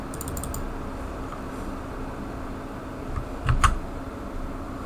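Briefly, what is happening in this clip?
A few faint computer keyboard and mouse clicks.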